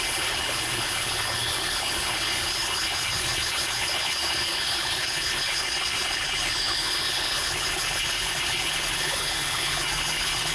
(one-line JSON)
{"title": "林頭坑, 桃米里Puli Township - Sound of water and Cicada", "date": "2016-05-16 16:19:00", "description": "Cicada sounds, Sound of water\nZoom H2n MS+XY", "latitude": "23.94", "longitude": "120.93", "altitude": "479", "timezone": "Asia/Taipei"}